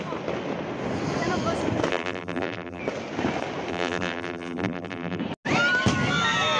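Fireworks going off: dense crackling and popping for the first five seconds or so, then, after a brief cut, several whistling fireworks sounding at once, each whistle falling in pitch.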